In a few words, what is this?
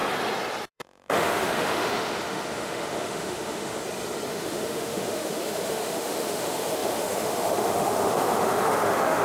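sea waves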